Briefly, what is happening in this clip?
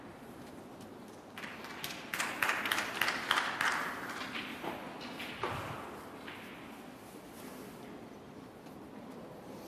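Snooker balls.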